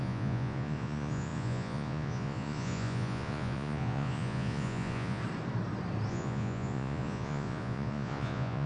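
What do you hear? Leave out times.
Electric 1/10-scale RC touring cars lapping a carpet track, their motors whining high and rising and falling over and over as they speed up and slow down.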